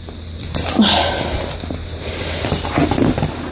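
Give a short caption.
Close, quiet rustling and small clinks from handling a dog in its chain collar and service vest.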